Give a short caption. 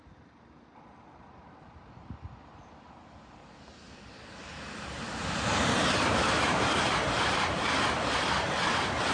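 LNER Class 801 Azuma electric train approaching and passing at speed.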